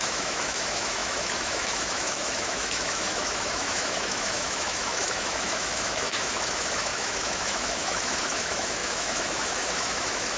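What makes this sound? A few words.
stream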